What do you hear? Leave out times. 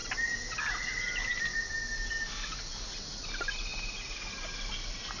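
Tropical rainforest ambience: a steady high-pitched insect buzz throughout.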